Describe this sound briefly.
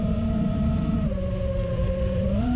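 5-inch FPV quadcopter's brushless motors and propellers whining in flight.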